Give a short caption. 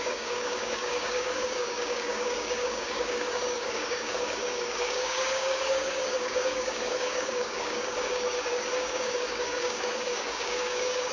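A corded DYK electric power tool's motor is switched off and winds down.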